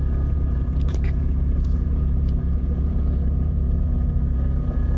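Kia Optima Hybrid's 2.4-litre four-cylinder petrol engine idling steadily, heard from inside the cabin, with one sharp click about a second in.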